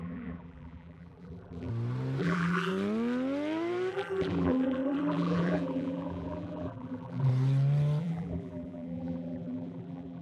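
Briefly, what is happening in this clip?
High-performance sports cars accelerating hard past one after another, their engines revving up through the gears with rising pitch that drops back at each upshift.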